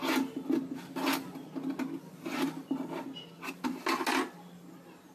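Plywood and a metal drawer slide scraping and knocking against a plywood table top in a run of short, irregular strokes, the loudest about three and a half seconds in, then stopping. A steady low hum underneath.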